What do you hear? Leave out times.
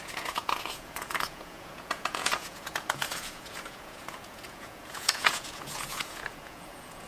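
Paper pages of a softcover book being turned by hand, rustling and flapping in three short bursts of flips.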